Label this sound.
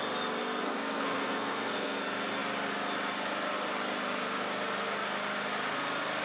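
lawn tractor engine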